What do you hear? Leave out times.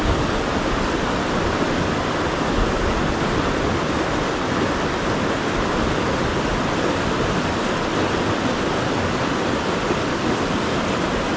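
Creek water rushing steadily over a shallow rocky riffle, an even rushing noise.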